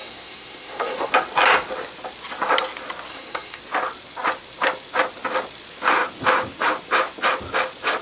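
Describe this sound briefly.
Threaded steel nose piece being turned by hand onto a Bridgeport mill spindle, its threads scraping and clicking in short repeated strokes.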